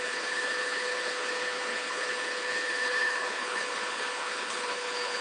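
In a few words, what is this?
cooling fan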